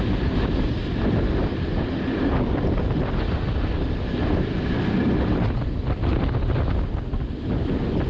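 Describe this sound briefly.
Heavy wind buffeting the microphone over a steady low rumble, with scattered short knocks.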